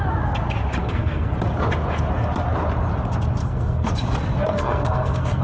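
Tennis rally on a hard indoor court: a string of sharp pops from racket strikes and ball bounces, spaced irregularly about a second apart, the loudest about one and a half seconds in and about five and a half seconds in. Shoes shuffle and scuff under them, over a steady low hum.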